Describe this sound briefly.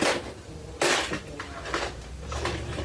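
A few sharp clicks and knocks from small objects being handled.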